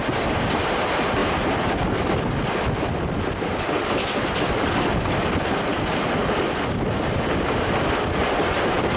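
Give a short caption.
SteamRanger steam locomotive 621 working hard up a steep 1 in 45 grade, its stack exhaust beating loud and fast in a rapid, steady chatter. Heard from a carriage behind the engine, mixed with the rush of the moving train.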